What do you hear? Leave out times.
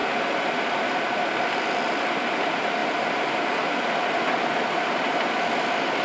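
Fire engines' diesel engines and pumps running at a steady pitch, one even noise that does not rise or fall, with indistinct voices underneath.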